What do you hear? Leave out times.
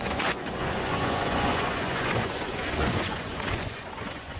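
A 2003 Toyota 4Runner's V8 engine driving through a tall-grass field, with a dense rushing and crackling of weeds flattened against the truck and tyres.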